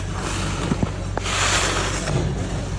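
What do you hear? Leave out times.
A steady low mechanical hum.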